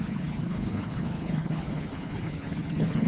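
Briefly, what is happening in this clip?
Motorcycle engine running while riding, with wind rushing over the microphone. The engine hum swells and eases several times as the throttle changes.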